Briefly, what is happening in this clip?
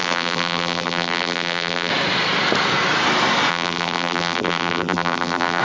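Small engine running steadily, heard from on board as the vehicle moves, a constant drone with a few brief knocks.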